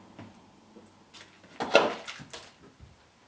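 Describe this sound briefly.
Hard plastic knocks and light clatter as a Silhouette Cameo 3 cutting plotter and its power adapter and cable are handled and the machine is turned on the table. There are about five separate knocks.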